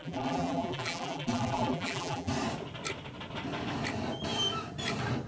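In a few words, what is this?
clock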